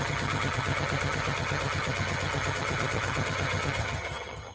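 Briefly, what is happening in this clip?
A few light clicks.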